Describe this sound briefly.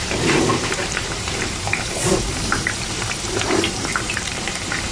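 Battered pork chops deep-frying in hot oil in a pan: a steady sizzle with scattered crackles and pops.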